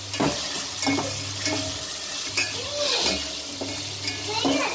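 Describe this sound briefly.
Onion, green chilli and ginger-garlic paste sizzling as they fry in a stainless steel pot, with a steel spoon stirring and clinking against the pot's side again and again.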